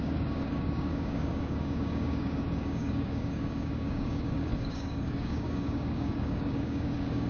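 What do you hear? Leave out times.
Alexander Dennis Enviro 300 single-decker bus heard from inside the saloon while on the move: a steady drivetrain running sound with the whine that bus enthusiasts call 'hoovering', like a vacuum cleaner, typical of the cooling fan. Faint light rattles tick now and then.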